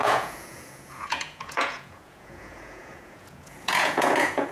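Steel engine parts clinking and clattering on a workbench as a 2JZ connecting rod and its cap are handled: two sharp clinks at the start, two lighter ones about one and a half seconds in, and a short rattling cluster about four seconds in as the rod is picked up.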